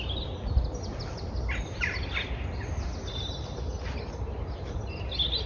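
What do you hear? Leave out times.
Dawn chorus: many songbirds singing and calling at once, a dense run of short chirps and trills, over a low steady background rumble.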